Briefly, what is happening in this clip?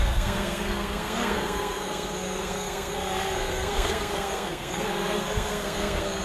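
DJI Mavic Pro quadcopter on its stock propellers.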